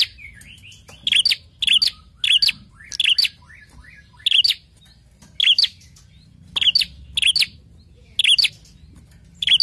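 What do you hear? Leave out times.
Prenjak calling.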